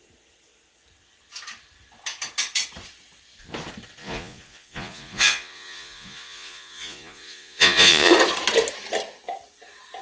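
Metal cans and kitchenware clanking and clinking while cans of red beans are handled and drained. There are a few scattered knocks, then a loud clatter about seven and a half seconds in with short ringing notes after it.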